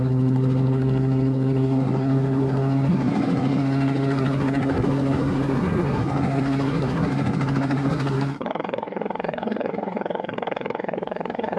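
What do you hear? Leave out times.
Steady drone of aircraft propellers and motors.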